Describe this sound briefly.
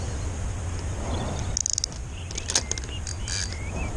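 Spinning reel and rod being handled after a cast.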